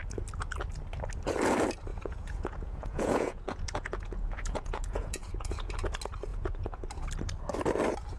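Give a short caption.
Close-miked slurping of thin rice noodles in a spicy broth, with wet chewing and mouth clicks between.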